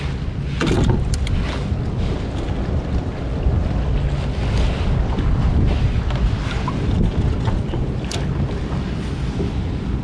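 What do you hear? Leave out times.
Wind buffeting the microphone, with water lapping around a fishing kayak and scattered short knocks and rattles of gear being handled.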